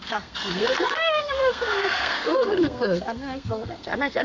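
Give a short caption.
Voices talking.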